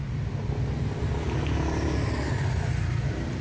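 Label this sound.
vehicle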